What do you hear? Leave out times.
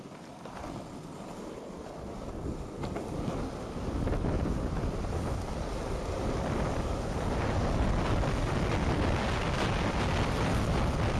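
Wind rushing over the microphone of a camera carried by a downhill longboarder, mixed with the roll of the board's wheels on asphalt.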